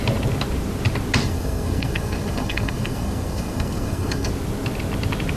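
Typing on a computer keyboard: irregular quick key clicks, with one louder click about a second in, over a steady low hum.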